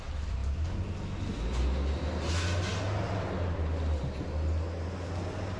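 Street traffic: a vehicle engine's low, steady rumble, with a brief hiss about two and a half seconds in.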